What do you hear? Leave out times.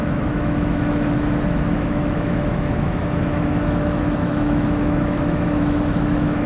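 Steady drone of a boat's diesel engine: a low rumble with an unchanging hum.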